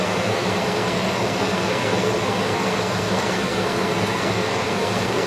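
Kitchen range hood exhaust fan running: a steady hum with a rush of air.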